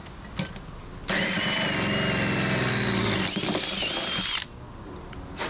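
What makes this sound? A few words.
power drill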